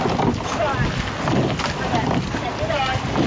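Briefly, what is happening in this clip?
Raised voices calling out, over wind buffeting the microphone.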